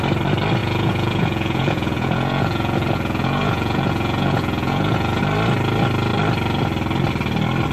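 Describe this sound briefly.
1989 Mercury 100 two-stroke outboard motor running steadily at a fast idle of roughly 1200–1400 rpm, with its cowling off.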